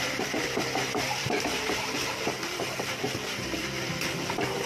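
Spatula stirring chopped banana and grated coconut in a non-stick kadai, with irregular short scraping taps against the pan over a steady sizzle of frying in ghee.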